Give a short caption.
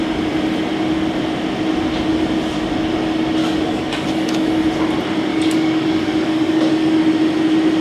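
Steady droning hum of kitchen ventilation, one constant low tone over an even rush of air, with a few faint light clicks.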